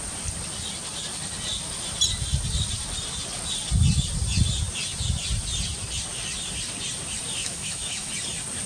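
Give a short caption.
Birds chirping around a pond over a steady high insect drone.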